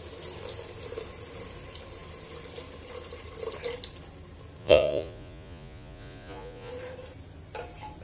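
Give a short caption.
Water poured into a pressure cooker over fried rice and split moong dal, and stirred in with a wooden spatula against the pot.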